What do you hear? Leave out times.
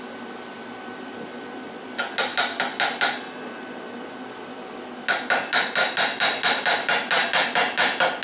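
Chipping hammer knocking slag off fresh 7018 stick-weld beads on a steel plate: a short run of sharp metal taps.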